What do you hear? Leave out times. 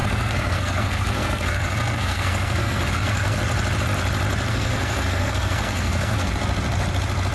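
Small outboard motor on a sailboat's stern running steadily in gear, its propeller churning the water.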